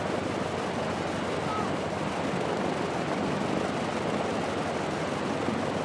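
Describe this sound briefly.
The twin liquid-cooled Allison V-1710 V-12 engines of a Lockheed P-38F Lightning running steadily on the ground, both propellers turning.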